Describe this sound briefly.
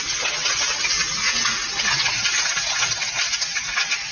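Flour-dredged Atlantic herring frying in hot oil in a pan.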